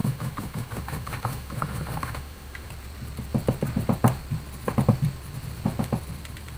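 Crayon rubbed on paper in quick, short strokes: a faint scratching that comes in clusters.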